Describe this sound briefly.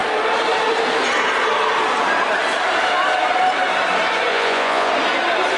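Indistinct chatter of many overlapping voices at a steady level, with no single speaker standing out.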